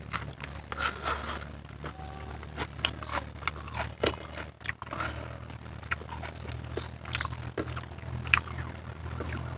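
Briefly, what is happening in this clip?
Close-up eating sounds: chewing with irregular crunches and mouth clicks, and fingers mixing rice against a plate, over a faint low hum.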